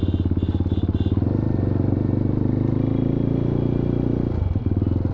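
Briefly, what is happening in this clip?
KTM RC 390's single-cylinder engine running through a full Akrapovic exhaust system while riding.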